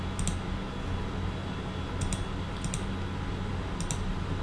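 Computer mouse clicking: a handful of short, sharp clicks, mostly in quick pairs, over a steady low hum.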